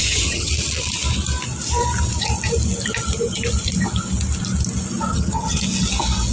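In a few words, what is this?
fire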